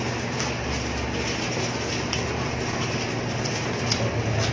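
Eating by hand off aluminium foil: fingers picking rice and pork make faint crinkles and small scattered clicks, over a steady low hum. There is one sharper click about four seconds in.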